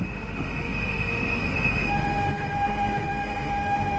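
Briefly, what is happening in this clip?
Stadler FLIRT electric multiple unit moving past along the platform, with a rumble of wheels on rail and steady whining tones.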